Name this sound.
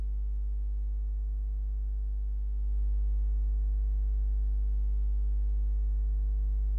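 electrical hum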